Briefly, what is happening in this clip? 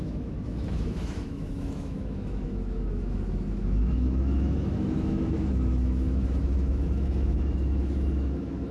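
Diesel bus engine and ZF automatic gearbox, heard from on board, with a low rumble.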